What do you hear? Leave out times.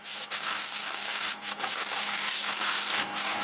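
Handheld electric grinder or sander working a paulownia wood slab, a steady motor hum under a hissing grind.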